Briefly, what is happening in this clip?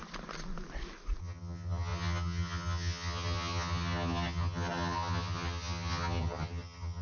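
Paragliding harness, risers and lines rustling and knocking as the pilot handles them and shifts his feet, over a steady low rumble of wind on the harness-mounted microphone.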